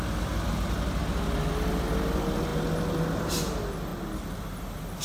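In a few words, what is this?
truck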